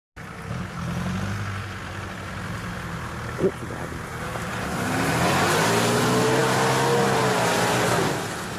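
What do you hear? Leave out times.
Off-road 4x4 engines, Nissan Patrols among them, revving up and down under load as the vehicles push through a muddy, boggy field.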